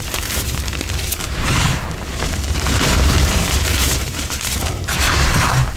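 Hands crushing and crumbling lumps of reformed gym chalk into loose chalk powder: gritty crunches and powdery rustling that swell and ease several times.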